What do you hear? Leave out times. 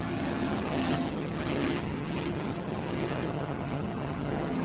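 A pack of hobby stock race cars running together around a dirt oval, their engines loud and continuous.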